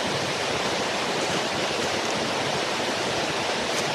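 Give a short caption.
Steady rushing of a stream running close by.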